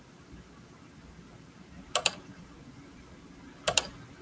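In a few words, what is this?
computer mouse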